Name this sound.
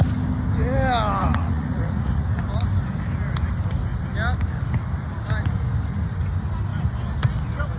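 volleyball hit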